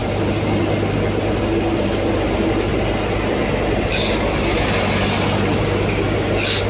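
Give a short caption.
Steady engine hum and tyre noise heard from inside a vehicle cruising at highway speed.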